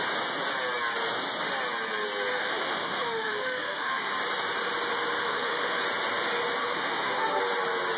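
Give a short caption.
A 1976 Arctic Cat 340 Super Mod liquid-cooled race snowmobile's two-stroke engine runs loud and steady at a fast idle.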